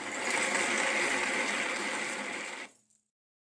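Sequined costume and beaded jewellery rattling and jingling as the wearer moves, a steady rustling rattle for nearly three seconds that cuts off suddenly.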